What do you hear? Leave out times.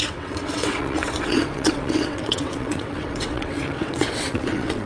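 Close-up chewing of a mouthful of fried rice, with a metal spoon scraping and clicking against a paper takeaway box in small irregular strokes.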